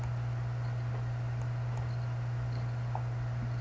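Steady low electrical hum on the recording, with a few faint computer mouse clicks scattered through it.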